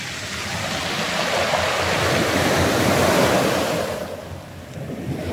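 Surf on the beach: a wave breaking and washing up the shore, swelling to a peak about two and a half to three and a half seconds in and fading, with the next wave coming in near the end.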